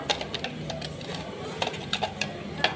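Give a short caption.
Screwdriver working the screws out of a plastic motorcycle speedometer housing: irregular light clicks and scrapes of the tool and the casing being handled.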